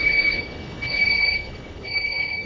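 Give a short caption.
A commercial laundromat machine's drum slowing down, its motor hum falling steadily in pitch.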